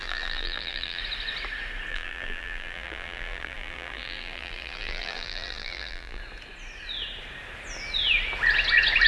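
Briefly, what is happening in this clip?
Birds singing in the woods at dawn.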